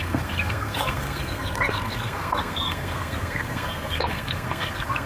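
Poultry calling: many short high peeps and chirps, several a second, with a few sharper calls.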